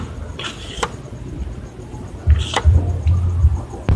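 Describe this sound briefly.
Clear plastic bag crinkling and clicking as it is handled and folded: irregular sharp clicks and short crackles, over a low rumble from the handling.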